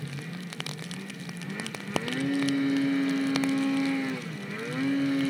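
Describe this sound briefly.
Snowmobile engine revving hard and easing off again and again.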